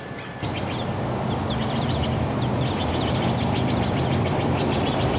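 Small birds chirping in quick short notes over a steady low rumble.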